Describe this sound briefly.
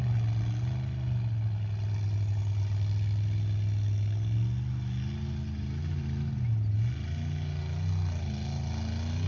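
Mud bog truck engines revving hard as the trucks churn through a mud pit, the pitch rising and falling again and again.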